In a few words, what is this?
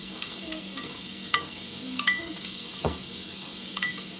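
spoon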